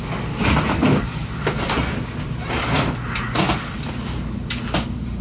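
Hunter Original ceiling fan with custom 46-inch blades running, a steady low hum, with a scatter of irregular clicks and knocks over it, the loudest about a second in.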